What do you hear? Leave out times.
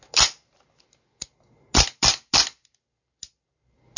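APFG MCX gas blowback airsoft rifle firing, each shot a sharp crack of the blowback bolt cycling.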